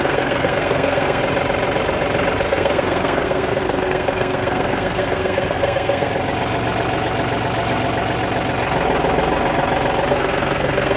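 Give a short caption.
John Deere 5310 tractor's three-cylinder diesel engine running steadily at low revs, heard from the driver's seat.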